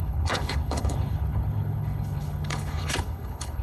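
A handful of sharp clicks and taps from handling a folding knife and a cardboard knife box on a glass tabletop, over a steady low background rumble.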